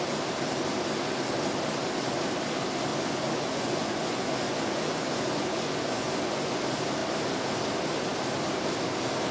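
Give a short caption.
Yitai needle loom weaving zipper tape, running steadily with an even, dense mechanical noise.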